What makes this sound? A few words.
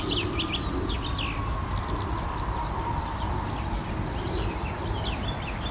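bird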